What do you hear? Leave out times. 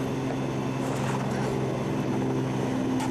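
A steady mechanical hum held at a constant pitch, with a few faint ticks.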